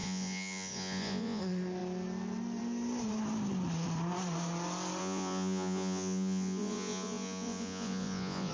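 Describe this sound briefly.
Rally cars, a Skoda Fabia R5 and a Renault Clio Maxi, running flat out on a test stage one after another.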